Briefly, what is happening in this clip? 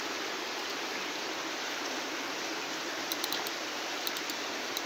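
Steady rushing of running water.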